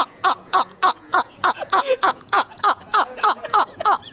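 A man laughing hard and uncontrollably in rapid, evenly spaced 'ha' bursts, about three to four a second, each dropping in pitch at its end.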